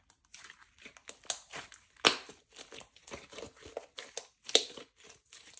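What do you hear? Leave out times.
Slime being worked by hand, giving clusters of small crackles and sticky pops.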